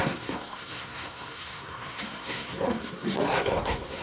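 Kitchen tap running into a sink in a steady hiss, with a few sharp knocks about three seconds in.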